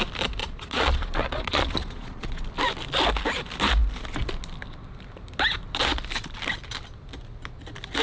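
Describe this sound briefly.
Crisp crunching and crackling of a raw whole cabbage as a kitchen knife cuts into it around the core on a wooden cutting board, with irregular snaps of the leaves and a few heavier thumps.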